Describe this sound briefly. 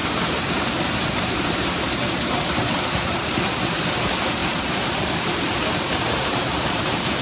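Waterfall spilling down a rock face and splashing onto rocks and a pool below: a steady, even rush of falling water.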